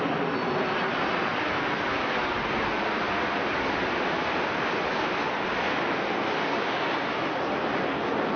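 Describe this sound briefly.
A formation of Aermacchi MB-339 jet trainers passing, their turbojets making a steady, continuous jet noise. The sound has a slowly sweeping, phasing quality as the aircraft move through the sky.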